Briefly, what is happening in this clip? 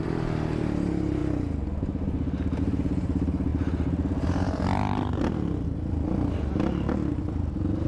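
Yamaha Raptor 700R quad's single-cylinder four-stroke engine running under throttle while ridden over sand.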